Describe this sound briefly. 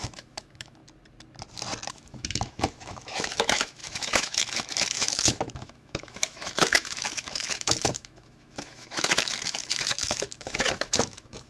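Plastic wrapping on trading-card packs crinkling and tearing as the packs are handled and opened by hand, in irregular bursts with short pauses between.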